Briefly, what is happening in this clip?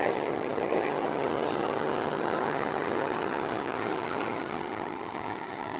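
Ocean surf.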